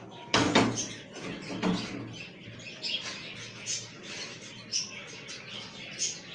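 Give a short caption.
Metal spoon scraping food out of a steel cooking pan onto a plate.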